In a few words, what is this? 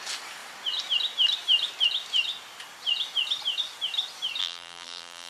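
bird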